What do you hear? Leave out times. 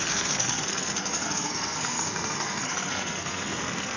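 Engines of several vintage motor scooters running as the scooters ride off together down the street.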